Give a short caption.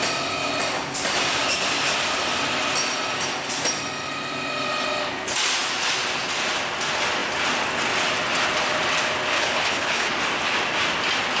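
Pneumatic wire mesh welding machine running, with rapid metallic clattering from its welding and feeding strokes over a steady hiss.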